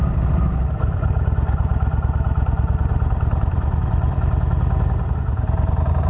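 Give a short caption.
Cruiser motorcycle engine running while riding.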